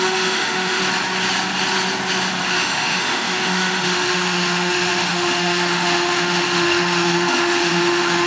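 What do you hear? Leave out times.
Claas Jaguar 840 forage harvester chopping maize: a loud, steady high-pitched machine whine from the chopping cylinder and crop blower over a rushing hiss.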